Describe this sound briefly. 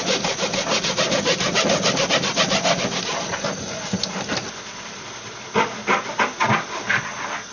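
A few light knocks of kitchen things being handled.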